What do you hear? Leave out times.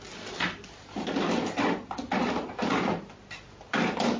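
Clear plastic packaging rustling and crinkling in irregular bursts as it is handled and cut open with scissors, with a few sharp knocks and clinks.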